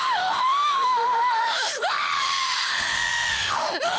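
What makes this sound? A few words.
scream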